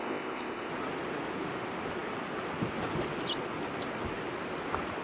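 White-water river rapids rushing steadily, with one brief high chirp about three seconds in.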